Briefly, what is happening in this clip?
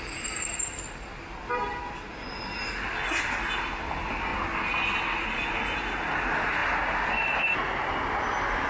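Busy city road traffic: a steady rumble of passing vehicles with several short car horn toots.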